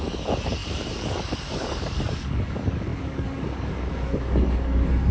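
Link-Belt 490 X4 crawler excavator's diesel engine running with a deep, steady rumble as it loads dirt into an end-dump truck, with wind buffeting the microphone. A hiss runs alongside it and cuts off suddenly about two and a half seconds in.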